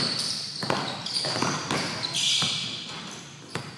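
A basketball bouncing several times on a gym floor, with sneakers squeaking on the court between bounces, echoing in a large gymnasium.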